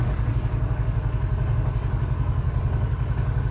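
John Deere Gator TS engine starting and running steadily with an even rapid pulse. It is being run just after an oil change to fill the new oil filter and check for leaks.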